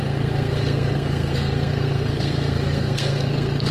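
BMW 320d E90's 2.0-litre four-cylinder turbodiesel idling steadily with its rear silencer removed, heard at the exhaust tips, giving a low, pulsing diesel exhaust note.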